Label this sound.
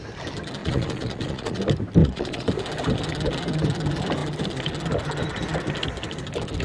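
fishing reel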